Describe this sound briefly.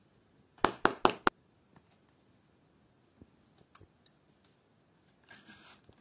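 Handling sounds from leatherwork: scattered clicks, taps and rustles as scissors, a leather knife sheath and a folding knife are worked by hand on a mat.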